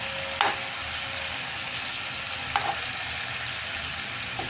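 Yogurt-marinated chicken pieces sizzling steadily in oil in a frying pan, with a spatula clicking against the pan three times as the pieces are turned over.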